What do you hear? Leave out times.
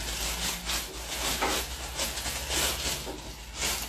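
Scattered light clicks, taps and rustles of small objects and packaging being handled, with a steady low hum underneath.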